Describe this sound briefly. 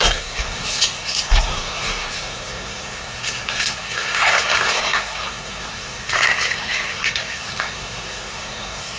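Lotion being squeezed from a squeeze bottle's nozzle into jars: wet squirting and sputtering, with clicks and knocks of the jars and bottle being handled.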